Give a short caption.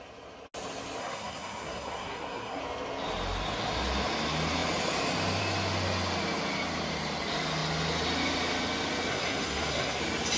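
Northern Class 150 Sprinter diesel multiple unit arriving and slowing to a stop, with high steady squealing tones from its wheels and brakes that stop and start near the stop. After an abrupt cut it pulls away: its underfloor diesel engines run up with a low note that steps up in pitch as it accelerates, over rising rail and running noise.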